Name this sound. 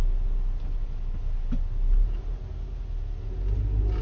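car interior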